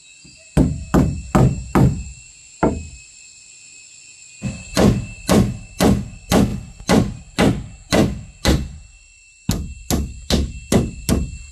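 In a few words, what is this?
wood striking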